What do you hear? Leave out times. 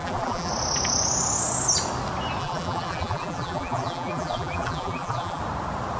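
A bird calling over steady outdoor background noise.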